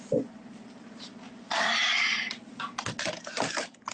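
Laptop keyboard keys clicking in a quick run near the end, after a single thump just after the start and a loud rustle about two seconds in, over a low steady hum.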